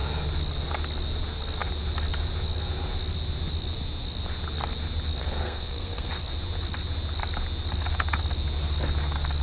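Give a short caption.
A steady, high-pitched insect chorus of crickets or similar insects trilling without a break, over a constant low hum, with a few faint scattered ticks.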